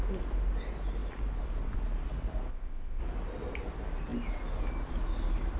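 Young puppies play-fighting, giving a string of short, very high-pitched squeaks and whines, some sliding in pitch, over a steady low hum.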